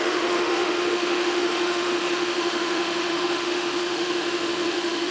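Metal lathe running with its tool taking a facing cut across the end of 2-inch bar stock, a pass to check that the work is centred in the steady rest. It gives a steady hiss of cutting over an even mid-pitched hum.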